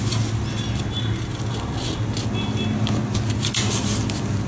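Origami paper being folded and creased by hand: faint rustling with a few short, sharp crackles, the loudest about three and a half seconds in.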